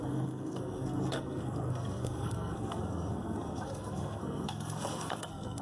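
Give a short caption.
A flock of American coots splashing and jostling in shallow water as they crowd together, with many small splashes and sharp clicks scattered throughout over a steady low rumble.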